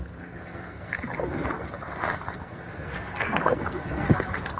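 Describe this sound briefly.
Paddle strokes and water splashing and lapping against a paddle board's hull.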